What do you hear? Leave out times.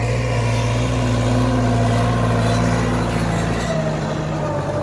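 Farm tractor's diesel engine running under load as it pulls a disc ridger through the soil.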